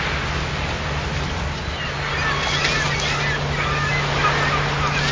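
A flock of birds calling, a rapid string of short calls that thickens about two seconds in and fades near the end, over a steady low hum. Everything stops abruptly at the end.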